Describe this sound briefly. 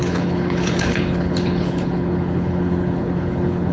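Steady low hum of a kitchen appliance.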